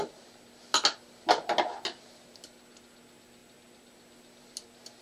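Small metal parts clinking and knocking as they are handled: screws, a hex key and a metal machine part striking one another, a cluster of clinks in the first two seconds, then two faint ticks near the end.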